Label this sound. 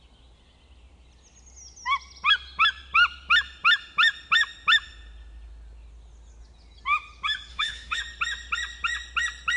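eagle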